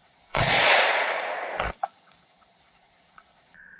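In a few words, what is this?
rifle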